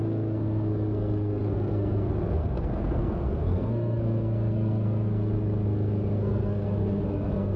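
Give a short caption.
Honda CB650R's inline-four running through an aftermarket SC Project-style full exhaust system while riding.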